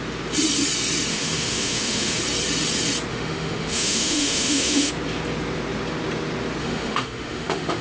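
Aerosol cleaner spraying in two hissing bursts: a long one of nearly three seconds, then a shorter one of just over a second. A few light clicks follow near the end.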